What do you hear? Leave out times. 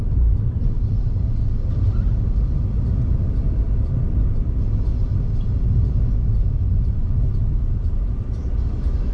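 Car driving steadily: a constant low rumble of engine and road noise.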